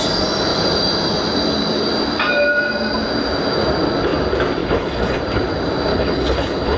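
Tram wheels squealing on the rails, a steady high-pitched squeal over continuous street noise, with a brief ringing note about two and a half seconds in.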